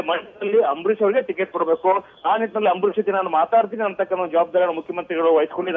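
A person speaking continuously over a telephone line, the voice thin and narrow.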